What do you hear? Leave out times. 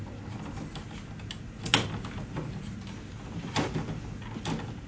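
Plastic clicks and handling as ink cartridges are pressed into the carriage of an HP DeskJet Ink Advantage 3788 printer.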